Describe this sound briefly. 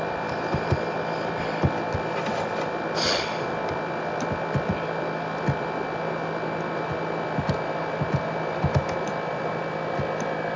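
ASUS X543UA laptop's cooling fan running steadily with a high whine, a noise likened to a jet engine. Irregular clicks sound over it.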